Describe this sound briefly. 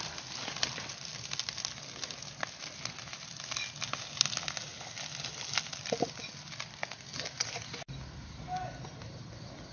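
Open fire crackling and popping under rabbit meat roasting on a bamboo spit, over a steady hiss.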